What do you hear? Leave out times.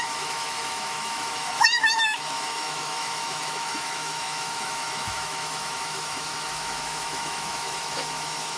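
A cat meowing.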